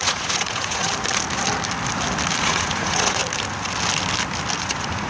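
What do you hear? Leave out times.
Clear plastic bag crinkling and rustling without pause as hands knead it, mixing baking mix and evaporated milk into a batter inside.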